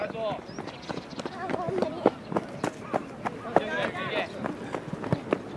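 Distant shouts and calls of youth football players and coaches across the pitch, rising around two-thirds of the way in, over many short sharp clicks and knocks.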